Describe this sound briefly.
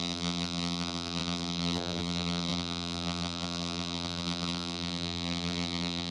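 Honda CRF250X's single-cylinder four-stroke engine running steadily while riding, picked up by a camera mounted on the bike.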